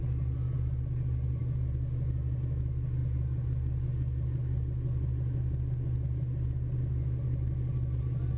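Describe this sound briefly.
Twin Cummins QSC 600 hp marine diesel engines idling steadily, a constant low hum with a rumbling undertone.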